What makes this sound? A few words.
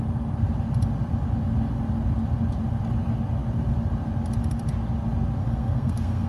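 room hum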